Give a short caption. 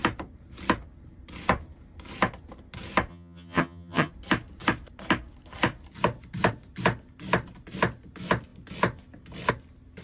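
Kitchen knife slicing an onion on a wooden cutting board.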